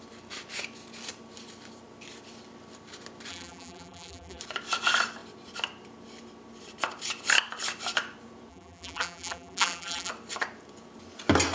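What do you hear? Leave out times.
Scattered clicks, knocks and clatter of wooden blocks and metal bar-clamp parts being handled and set down on a workbench.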